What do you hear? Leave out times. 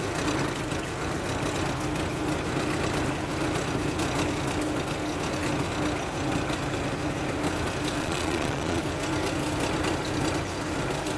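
Boat engine running steadily at an unchanging pitch.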